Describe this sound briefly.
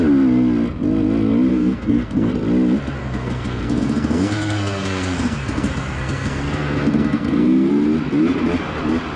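Dirt bike engine revving up and dropping back over and over.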